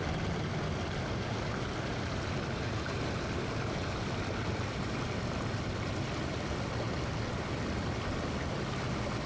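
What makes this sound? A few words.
ambient noise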